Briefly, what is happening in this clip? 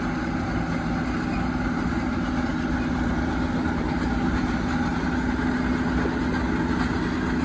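John Deere combine harvesting wheat: its engine and threshing machinery running steadily with a low hum.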